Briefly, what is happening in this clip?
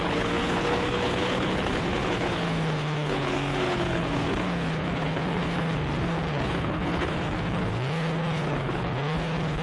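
Race car engine heard from inside the cockpit under race conditions, its pitch repeatedly climbing and dropping with throttle and gear changes, over heavy road and wind noise. Loud enough to overload the microphone.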